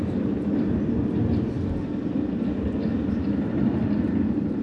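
A steady low rumbling drone with no distinct events.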